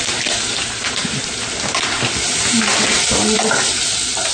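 Food sizzling as it fries in a pan, with a utensil stirring it and clicking and scraping against the pan several times.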